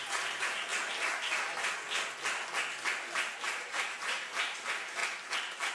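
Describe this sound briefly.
Audience applauding in a hall, starting suddenly at full strength.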